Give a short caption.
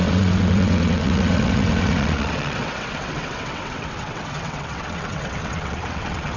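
Single radial piston engine of a North American SNJ-4 trainer, a nine-cylinder Pratt & Whitney R-1340 Wasp, running as the aircraft taxis.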